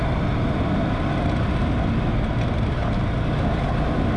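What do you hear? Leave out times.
Motorcycle engine running at road speed under heavy wind rush.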